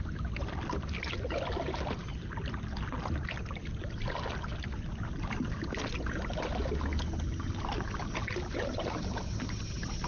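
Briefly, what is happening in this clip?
Kayak being paddled: irregular splashes and drips as the paddle dips and lifts, with water lapping at the hull.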